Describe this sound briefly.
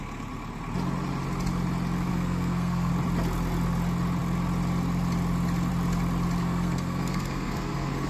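JCB 3DX backhoe loader's diesel engine running under load as the backhoe arm digs and swings soil.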